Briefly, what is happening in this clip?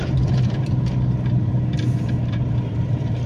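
Steady engine and road noise of a moving car, heard from inside the cabin.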